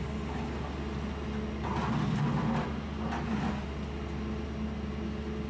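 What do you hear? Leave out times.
Demolition excavator's diesel engine running steadily under load.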